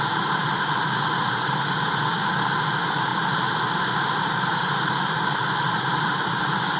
Recording of water flowing from a pipe using Korg CM300 contact mic and H6 recorder.